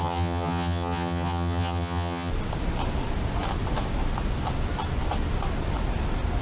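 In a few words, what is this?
oiling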